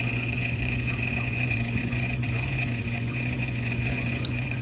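Auto Aqua Smart Stir magnetic stirrer running, spinning the magnetic bead in a test vial of water. It gives a faint, steady low hum with a thin, high, even whine.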